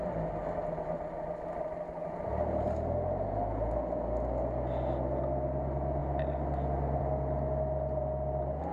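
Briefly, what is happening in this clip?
UAZ-469 engine revving under load as the 4x4 crawls through deep mud, the revs rising and dropping several times. A steady whine runs above the engine and bends up and down with it.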